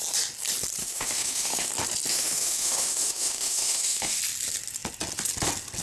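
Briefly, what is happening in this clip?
Plastic packaging on DVD cases crinkling and crackling as hands work at getting it open.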